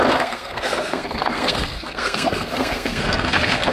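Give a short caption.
Mountain bike descending a rocky, loose dirt trail: knobby tyres crunching and skittering over stones, with the bike rattling over each bump in a steady stream of clatter. The camera is held in the rider's mouth, so jolts and wind come through close and uneven.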